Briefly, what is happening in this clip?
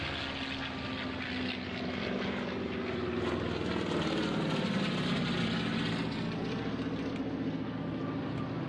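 WWII piston-engined warbirds passing overhead: a steady propeller-engine drone whose pitch slides up and down as the aircraft pass.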